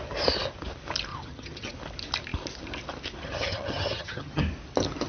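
Close-miked mouth sounds of a person eating rice and greens by hand: chewing with many short wet smacks and clicks of the lips and tongue.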